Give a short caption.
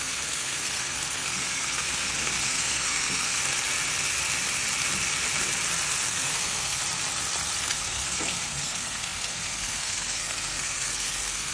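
Steady sizzling of oil in frying pans, with breaded pork schnitzel and chopped romanesco frying.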